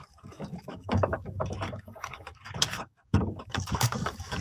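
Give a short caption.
Sea water splashing and lapping against a small wooden boat, with gusts of wind buffeting the microphone.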